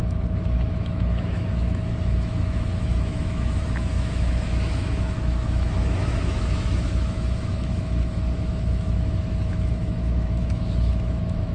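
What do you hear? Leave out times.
Cats chewing and lapping wet cat food and dry kibble, faint small clicks and smacks, over a steady low rumble with a constant hum.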